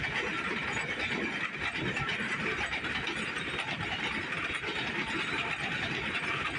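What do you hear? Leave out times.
Open freight wagons of a coal train rolling past close by: a loud, steady clatter and rumble of wheels on the rails, with no breaks.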